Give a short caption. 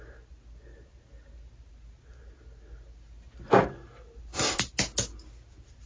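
Small clicks and taps from handling a container of Mennen shave talc.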